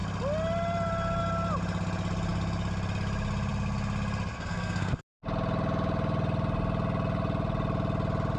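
Motorised outrigger boat (bangka) engine running steadily with a fast, even pulse. The sound cuts out completely for a moment about five seconds in.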